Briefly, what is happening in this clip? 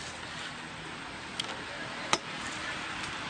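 Steady hiss of background noise, slowly growing a little louder, with two short sharp clicks.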